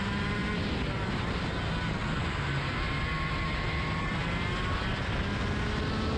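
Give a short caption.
IAME KA100 100cc two-stroke kart engine heard onboard at racing speed, its pitch rising and falling several times as the kart brakes into and accelerates out of corners, over a steady rush of wind and road noise.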